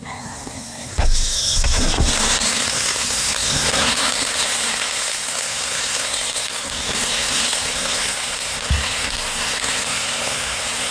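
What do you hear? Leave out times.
Burning model cars being doused with water.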